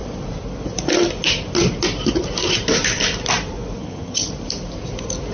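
Light clicks and scrapes of objects being handled, a quick irregular cluster in the first half followed by a few scattered single clicks.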